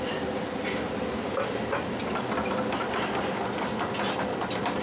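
Turkey pieces and a freshly added molasses-soy-bourbon sauce sizzling in a hot skillet over a gas burner, with scattered crackles and pops over a steady hiss, livelier in the second half, and one sharper click about one and a half seconds in.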